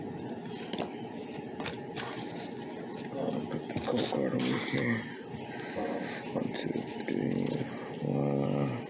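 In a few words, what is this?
foil wrapper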